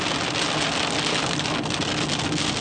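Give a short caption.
Inside a moving car: steady engine and road noise with a low hum, under a dense hiss of wind and rain against the windshield and body.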